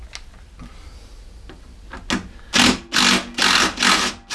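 DeWalt cordless impact driver hammering in five short bursts in the last two seconds, undoing a bolt on a lawnmower's wheel axle. Faint clicks of handling come before it.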